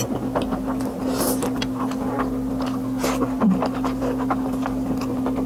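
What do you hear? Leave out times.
Close-up eating sounds: noodles sucked in from a fork, chewing, and a bite into a chicken wing, with scattered sharp clicks from a metal fork on a plate. A steady low hum runs underneath.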